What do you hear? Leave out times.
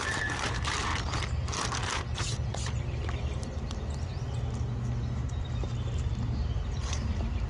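Thin plastic bag crinkling and rustling in short bursts as it is opened and a clump of dahlia tubers is pulled out.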